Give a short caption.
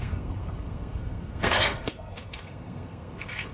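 Metal tools clinking at the rear axle of a Sur-Ron Light Bee.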